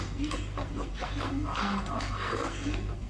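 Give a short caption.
Eating clams with chopsticks: repeated small clicks and clinks of chopsticks against clam shells and a glass rice bowl, mixed with chewing and mouth noises.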